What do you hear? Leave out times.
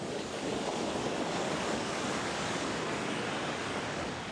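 Ocean surf breaking and washing up a sandy beach, a steady rushing that swells and fades in three slow surges as each wave comes in.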